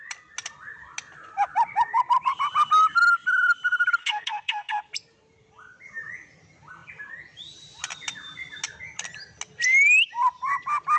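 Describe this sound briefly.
White-rumped shama singing loudly: a run of varied whistled phrases with rising sweeps, quick series of repeated notes and fast trills, broken by short pauses between phrases.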